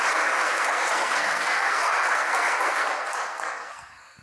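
Audience applauding, steady at first and then dying away near the end.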